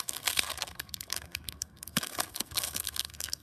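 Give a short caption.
Plastic blind-bag toy packaging crinkling and rustling in the hands close to the microphone, with many small sharp crackles as it is worked at to get it open.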